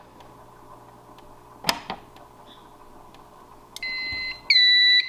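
A sharp click as an STI emergency push-button station is pressed, about one and a half seconds in. About two seconds later the fire alarm control panel starts beeping, a high pulsing tone that gets louder near the end: the panel signalling the new alarm.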